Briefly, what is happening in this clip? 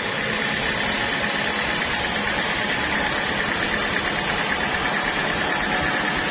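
Sawmill machinery running steadily while sawing a teak log: a constant mechanical noise with a high whine.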